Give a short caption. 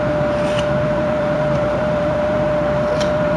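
Whittling knife paring a wooden carving block: small crisp cuts and scrapes come in scattered clusters, over a steady hum.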